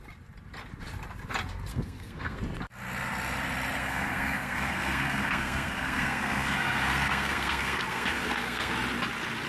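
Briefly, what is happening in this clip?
Diesel engine of a Mahindra farm tractor running with a steady low drone.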